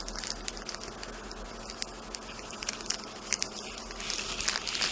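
Hands opening and handling a small gift pouch: soft rustling with scattered small clicks, growing busier near the end.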